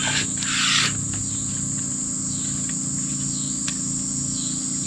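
Insects chirring steadily in a high, thin band, with a low steady hum underneath. A brief rustle is heard about a second in.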